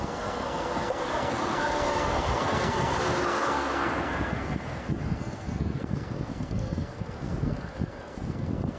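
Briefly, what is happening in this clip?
A motor scooter passing close by.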